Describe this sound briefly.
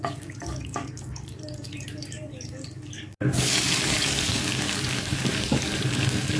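Whole spices crackling softly in hot oil, with a few sharp pops.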